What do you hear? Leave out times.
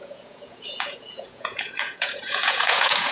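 Guinea pig eating hay from a bowl: irregular, crisp crunching clicks.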